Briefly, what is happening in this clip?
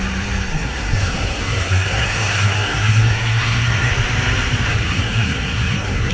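Racing kart engine at full racing pace, its pitch climbing as it accelerates down the straights and falling under braking for the corners, over and over.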